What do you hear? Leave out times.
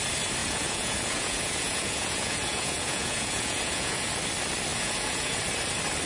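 Band sawmill running with its blade cutting lengthwise through a large teak log, a steady, dense machine noise.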